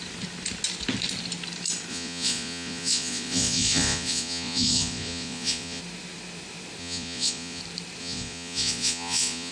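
Clicks and light clinks of small die-cast toy car bodies, chassis and parts being picked up and set down on a table, with a cluster of louder knocks about three to five seconds in.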